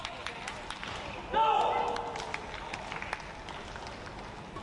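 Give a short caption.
Badminton rally: sharp clicks of rackets striking the shuttlecock.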